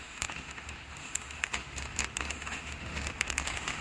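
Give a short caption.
Wind rushing over the microphone of a bicycle-mounted camera while riding.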